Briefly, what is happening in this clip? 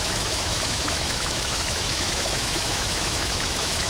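Steady rush of running water.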